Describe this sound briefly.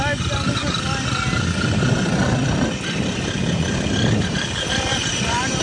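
A 110cc quad's engine running.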